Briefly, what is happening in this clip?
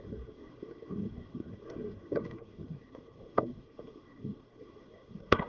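Cross-country mountain bike rolling along a dirt forest trail: a low, uneven rumble of tyres on soil and leaves, with the bike rattling and knocking over bumps.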